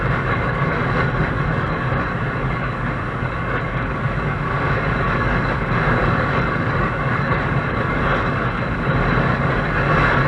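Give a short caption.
Motorcycle on the move.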